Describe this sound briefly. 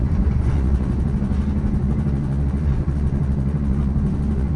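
Caltrain passenger train running between stations, heard from on board: a steady, loud low rumble with a humming drone.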